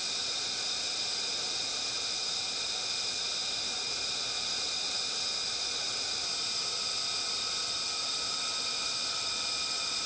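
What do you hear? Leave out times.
F-35 fighter jets' F135 turbofan engines running, in three cut-together takes: a deep jet rumble of one in flight.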